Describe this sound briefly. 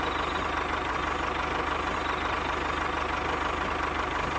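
The motor of a homemade model tractor running steadily as the tractor drives along, a dense mechanical buzz with a steady whine.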